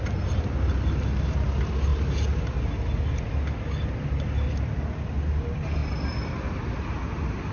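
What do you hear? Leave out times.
Steady low rumble of street traffic, with a few faint clicks and no clear hatchet strokes.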